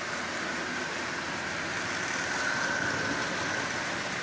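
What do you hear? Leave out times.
O gauge tinplate toy train running on three-rail tubular steel track.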